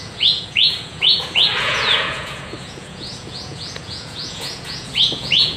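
A bird chirping repeatedly: short notes, each sliding down in pitch, about three a second. They are loudest in the first couple of seconds and again near the end.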